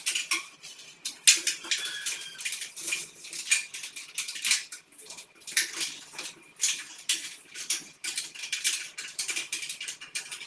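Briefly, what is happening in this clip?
Black electrical wire being pulled through a metal ceiling grid, rubbing and tapping against the metal channels in a dense run of irregular clicks, rattles and scrapes.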